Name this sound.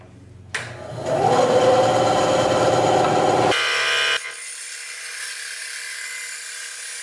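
band saw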